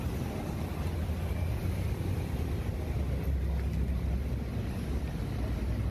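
Loud, steady low rumble of city street traffic mixed with wind buffeting the phone's microphone.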